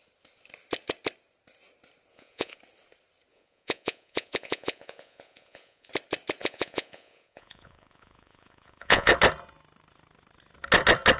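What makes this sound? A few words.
paintball marker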